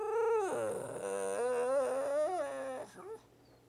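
A pug whining for a treat: one long, wavering, pitched whine lasting about three seconds, then a brief short one just after.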